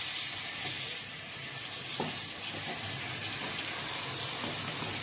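Dum aloo potatoes sizzling in hot oil-rich gravy in a steel pot: a steady frying hiss, with one faint tap about two seconds in.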